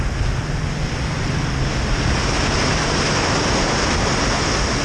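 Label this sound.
lake waves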